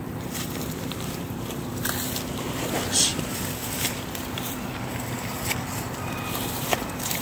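Rustling and scattered light knocks of a handheld phone being moved against a hooded sweatshirt, over a steady low hum.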